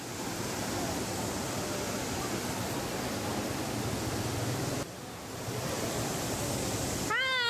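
Steady rushing of a large waterfall in spate, a wide, even noise with a brief dip in level about four and a half seconds in. Near the end a high-pitched voice briefly cuts in over it.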